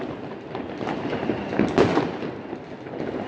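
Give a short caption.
New Year's fireworks and firecrackers going off all over a city at once: a continuous crackling din of many distant bangs and pops.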